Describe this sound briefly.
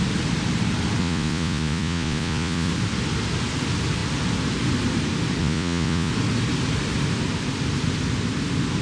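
Steady, even rushing noise with no pitch and no breaks, heaviest in the low range.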